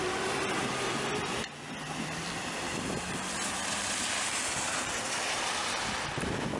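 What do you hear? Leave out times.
Old Ganz UV tram rolling past on wet rails through a curve, over a steady wet hiss.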